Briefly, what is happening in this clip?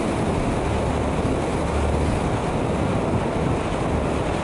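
Onboard audio from a Multiplex Easyglider RC glider in flight: a steady rush of airflow buffeting the onboard camera's microphone, heavy in the low end, with a faint steady whine underneath.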